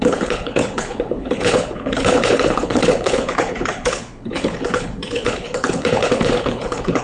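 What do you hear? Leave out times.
Fast typing on a computer keyboard, in quick runs of keystrokes broken by short pauses.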